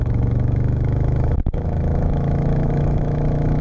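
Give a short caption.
Royal Enfield Classic 350's single-cylinder engine running steadily under load as the motorcycle climbs, its note shifting slightly now and then.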